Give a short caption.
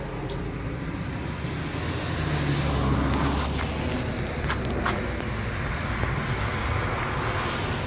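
Road traffic.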